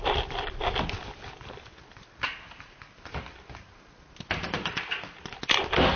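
Paintball-game movement: clothing and gear rustling as the player shifts behind the bunkers, then two loud sharp cracks of close paintball fire about a second apart near the end.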